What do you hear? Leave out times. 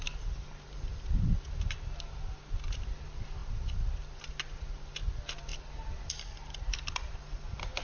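Scattered, irregular clicks from a computer keyboard and mouse over a steady low hum.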